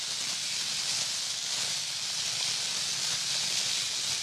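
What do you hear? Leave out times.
A spray of water hitting plastic sheeting.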